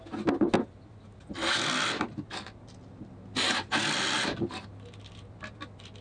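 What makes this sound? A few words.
cordless drill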